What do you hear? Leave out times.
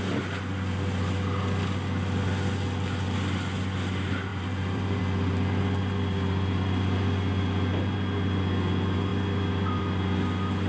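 Cat 586C forestry mulcher at work: its diesel engine runs steadily under load while the mulching head shreds brush and scrub. The sound is a continuous heavy drone with a deep hum and a grinding noise over it.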